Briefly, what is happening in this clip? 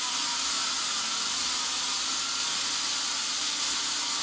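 A CNC milling machine cutting a pocket into a steel 1911 pistol slide with an end mill. A steady loud hiss comes from the nozzle blowing onto the cutter.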